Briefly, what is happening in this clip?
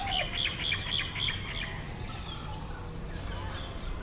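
Birds chirping.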